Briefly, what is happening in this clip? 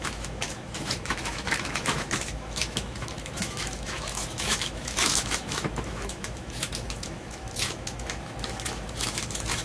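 Foil booster pack wrapper crinkling and trading cards being handled.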